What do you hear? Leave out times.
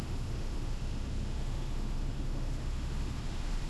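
Grab lorry heard from inside its cab while driving: a steady, heavy low rumble of engine and road noise, with a faint engine note that rises and falls.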